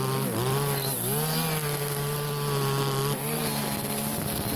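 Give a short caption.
Backpack brush cutter engine running at high revs while its string-trimmer head cuts tall grass. The pitch repeatedly dips and climbs back as the line bites into the grass and the throttle is worked. The machine has just been serviced and runs strongly under load.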